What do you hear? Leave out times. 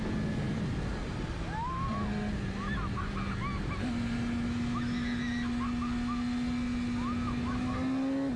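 BMW S1000RR inline-four sportbike engine running at speed with heavy wind noise.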